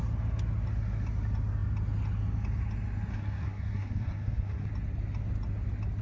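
Steady low rumble of a pickup truck driving slowly, heard inside the cab, with a light regular ticking of the turn signal as it turns off the road.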